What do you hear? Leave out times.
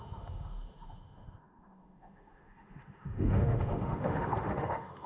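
Scuba regulator exhaust bubbling underwater as the diver filming breathes out.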